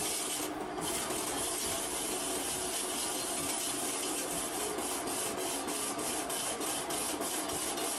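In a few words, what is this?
rasping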